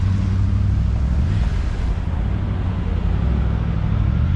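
Steady road traffic noise from cars at a busy city intersection: a continuous low rumble, with a louder passing hiss about one and a half seconds in.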